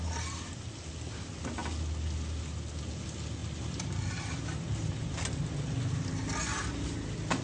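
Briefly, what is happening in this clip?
Flatbread dough cooking on a hot tawa griddle with a low, steady sizzle.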